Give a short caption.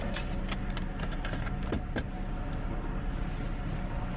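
Car cabin with the engine idling as a steady low hum, and a scattering of sharp clicks and knocks from things being handled.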